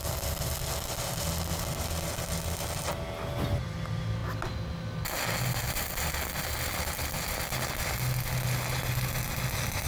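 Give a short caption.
Stick (SMAW) welding arc laying the cap pass on a 6-inch schedule 80 steel pipe, the burning electrode giving a steady crackling sizzle.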